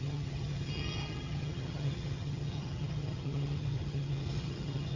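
Steady low rumble of motorbike and street traffic engines, with a short, high-pitched horn toot about half a second in.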